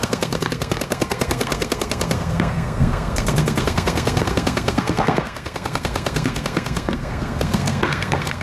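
Paintball markers firing in long rapid strings of about ten shots a second, with brief lulls between strings.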